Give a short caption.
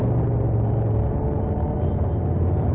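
Motorcycle engine running while riding in traffic, a steady drone whose pitch steps up and down a few times with the throttle, over a constant rush of noise.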